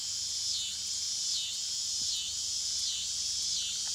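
A steady, high-pitched chorus of insects, pulsing in a regular swell a little more than once a second.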